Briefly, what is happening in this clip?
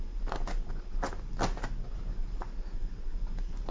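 Sheet of vinyl wrap film rustling and crinkling as it is handled and peeled, in a string of short, sharp crackles.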